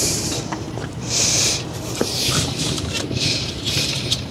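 A person breathing out through the nose in short puffs, about one a second, with a few faint clicks of hand tools.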